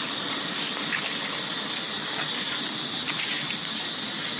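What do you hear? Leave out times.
Light crackling and rustling of dry leaves on the ground, a few scattered faint clicks over a steady outdoor hiss. A thin, steady high-pitched tone runs underneath.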